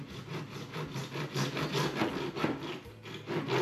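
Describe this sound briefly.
Japanese hand saw cutting through PVC pipe in rapid back-and-forth strokes, each stroke a rasping scrape.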